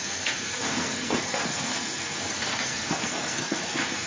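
Steady hiss of air in a C-17's cargo hold, broken by several short metallic clinks and knocks from tie-down chains and gear.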